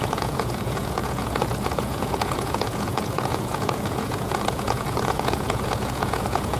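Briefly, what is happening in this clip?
Light rain pattering in many small scattered drops over a low steady drone from the approaching tugboat's engine.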